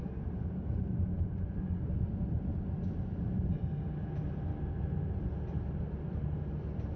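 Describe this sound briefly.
Steady low rumble of a vehicle in motion, with a few faint clicks and rattles.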